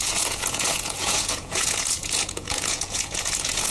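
Plastic wrapping crinkling and rustling as it is handled and unwrapped, a dense run of small crackles.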